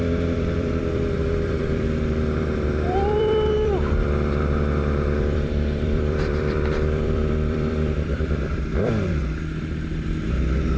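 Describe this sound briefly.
Sport motorcycle engine running at low revs while the bike rolls along slowly.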